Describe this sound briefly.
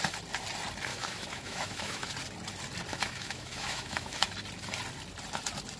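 Bubble wrap crinkling and rustling as it is pulled and unwound by hand from a bottle, with many irregular sharp crackles.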